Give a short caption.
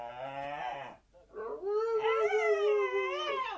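A dog howling and whining in long, wavering howls.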